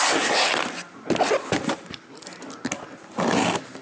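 Cardboard case of trading-card boxes being slid and handled on a table: a loud scrape at the start, a couple of short knocks, and another scrape about three and a half seconds in.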